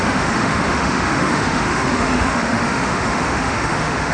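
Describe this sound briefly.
Montreal Metro Azur rubber-tyred train pulling into the station: a steady rush of running gear that slowly fades as it slows.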